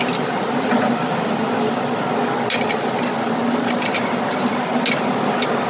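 Water heating in a carbon steel pan over a gas burner, making a steady hiss with scattered sharp ticks and clinks, the loudest about two and a half seconds in.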